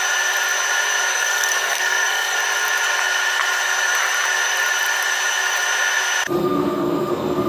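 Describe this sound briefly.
A steady mechanical drone with a constant whine, like a motor running in a workshop.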